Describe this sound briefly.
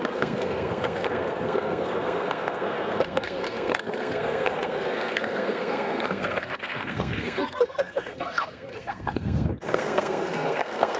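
Skateboard wheels rolling over an asphalt path, a steady rumble with a few sharp clacks.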